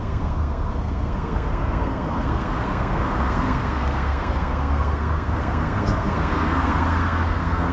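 Road traffic: cars passing on a busy multi-lane city street, a continuous rumble of engines and tyres that swells and is loudest near the end.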